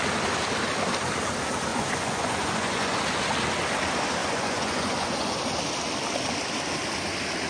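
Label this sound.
rushing water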